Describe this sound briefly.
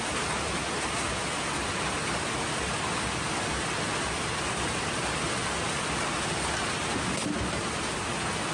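A steady, even hiss.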